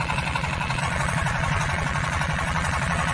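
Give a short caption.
A water well drilling rig's single-cylinder diesel engine running steadily at idle with a fast, even beat.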